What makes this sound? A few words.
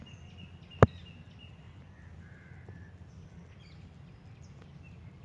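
birds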